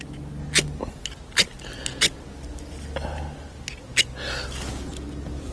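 Ferrocerium rod fire starter of a Leatherman Signal multitool being struck four times, each strike a sharp short rasp, to throw sparks for lighting a fire. A low steady rumble runs underneath and fades near the end.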